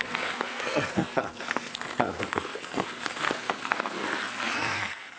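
Hockey skate blades scraping and carving on outdoor ice, with hockey sticks clacking against the ice and puck in many sharp clicks. A longer scraping hiss comes near the end, then the sound drops off.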